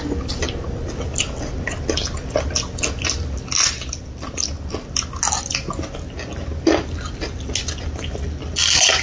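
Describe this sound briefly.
Close-up chewing and crunching of crisp fried snack food, chatpate and onion pakoda. It is a steady run of small crisp crunches.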